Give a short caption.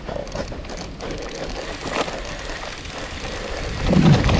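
Mountain bike setting off and rolling over a dirt trail.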